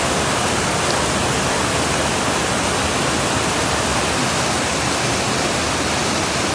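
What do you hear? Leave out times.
Fast mountain stream rushing over rocks in small white-water cascades: a loud, steady, unbroken rush of water.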